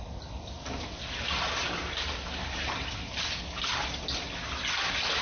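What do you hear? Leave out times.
Water splashing and dripping as handfuls of wet chopped collard greens are lifted out of a stainless-steel sink basin of soaking water and moved into the other basin.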